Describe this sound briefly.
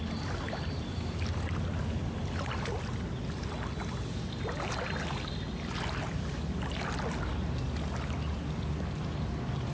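Floodwater sloshing and splashing at irregular intervals, over a steady low rumble.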